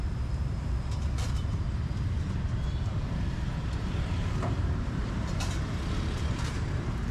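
Steady low rumble of street traffic, with a few sharp knocks of a cleaver cutting through grilled sausage onto a wooden chopping block, a couple early on and more near the end.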